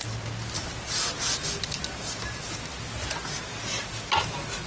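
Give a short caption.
Scattered small clicks and taps of objects being handled on a workbench.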